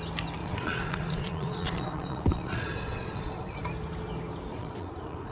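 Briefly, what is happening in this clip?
Axe blows striking and splitting knotty, crotchy red maple firewood rounds.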